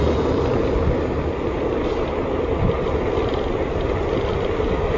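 Steady low rush of wind on the microphone of a bicycle-mounted camera while riding along a road, with tyre and road noise. A short, brighter sound comes just before the end.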